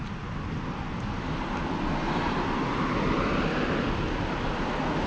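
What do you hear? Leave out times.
A distant vehicle passing.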